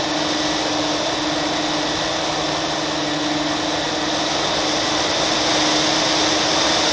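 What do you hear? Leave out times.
Twin-engine FPV model airplane's motors and propellers droning steadily, heard from the onboard camera together with the rush of air.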